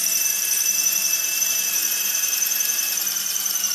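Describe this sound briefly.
Milwaukee drill turning a quarter-inch masonry bit into hard porcelain tile, its motor whine wavering in pitch as it bogs under the load.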